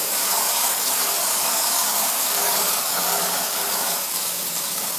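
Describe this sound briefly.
Garden hose with a spray nozzle running a steady jet of water that splashes onto the ground at the doorway.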